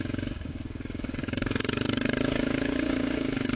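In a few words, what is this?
ATV engine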